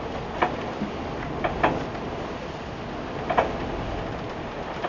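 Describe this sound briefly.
Fountaine Pajot sailing catamaran under way upwind in rough seas: a steady rumble of the hull and rigging working through the waves.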